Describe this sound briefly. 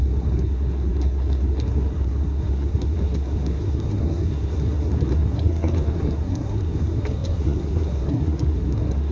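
Steady low drone of a truck's engine and its tyres on a wet highway, heard from inside the cab, with faint scattered clicks and rattles.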